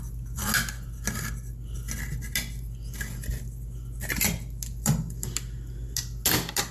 Sound effects > Objects / House appliances
OBJHsehld-Samsung Galaxy Smartphone, CU Can Opener, Manuel, Opening Can Nicholas Judy TDC
Opening a can with a manual can opener.
can, can-opener, foley, manual, open, Phone-recording